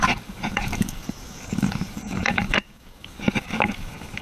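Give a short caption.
Scattered clicks, taps and rustling from handling a freshly landed small black bass on the line in the grass.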